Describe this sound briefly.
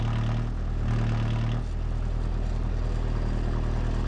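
A 45 hp utility tractor's diesel engine runs steadily while carrying a round hay bale on its front loader.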